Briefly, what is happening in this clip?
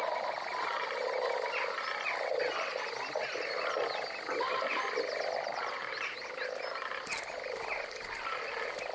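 A dense, unbroken chorus of many overlapping animal calls, each call bending up and down in pitch.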